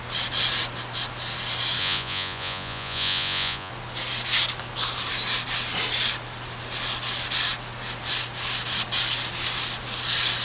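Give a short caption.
A dry drawing stick scratching and rubbing across a sheet of paper on a drawing board, in short irregular strokes as lines are sketched. A steady low hum runs underneath.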